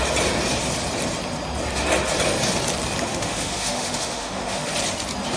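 ATM 420W chips weighing and packing machine running: a steady mechanical hum and noise with faint scattered clicks.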